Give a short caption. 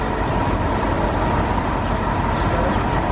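Steady rumble of a sightseeing bus and street traffic, heard from the bus's open top deck.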